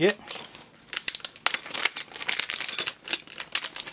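Crinkling of a silvery anti-static plastic bag being handled and rummaged through in a cardboard box, a dense run of quick crackles that dies away near the end.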